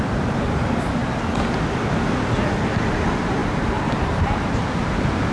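Outdoor ballfield ambience: a steady low background rumble with faint distant voices of players and onlookers, and a few faint knocks.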